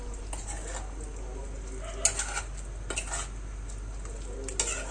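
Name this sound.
spoon stirring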